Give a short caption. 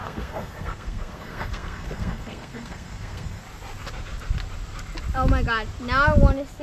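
A dog panting.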